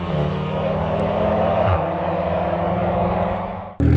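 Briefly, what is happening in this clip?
Honda four-cylinder VTEC engines accelerating hard in three clips cut together. Each is a rising engine note broken by gear changes. The first is heard from inside a turbocharged car; the last is a Civic hatchback pulling away, its pitch climbing steeply.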